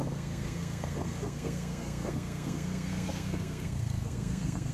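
Motorcycle engine running steadily at low road speed, with irregular short knocks and rattles over the rough lane.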